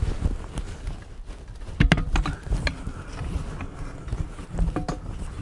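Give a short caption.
Steel tyre bar of a manual tyre changer knocking and scraping against the wheel rim and centre post as a tyre is levered back onto the rim, a string of sharp metallic knocks and clicks.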